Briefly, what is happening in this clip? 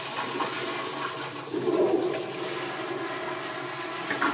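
Sensor-activated automatic toilet flushing.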